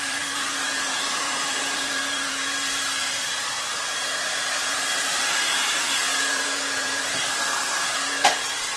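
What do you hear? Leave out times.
VS Sassoon Pro-Dry 2300 hair dryer running steadily: a constant rush of air over a steady motor hum, its level swelling and easing slightly as it is moved over the canvas.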